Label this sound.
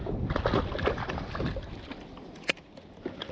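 kayak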